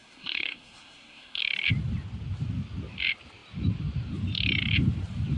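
Great reed warbler singing: four short notes spaced about a second apart, over a low rumble of strong wind buffeting the microphone from about one and a half seconds in.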